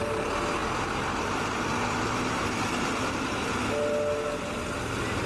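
A large vehicle running, a steady loud noise, with two short two-note beeps about four seconds apart.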